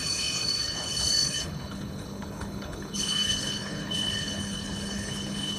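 Plastic pipe extrusion line running: steady high-pitched whines and a low hum from its motors, broken by a loud hiss for the first second and a half or so and another about three seconds in.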